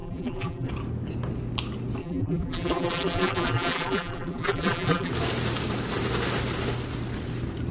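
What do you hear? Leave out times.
Paper napkins or wrapping crumpled and rubbed, most likely while wiping up a spill.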